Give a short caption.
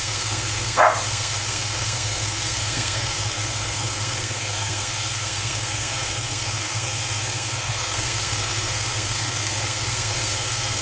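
A pot of food being cooked on a stove.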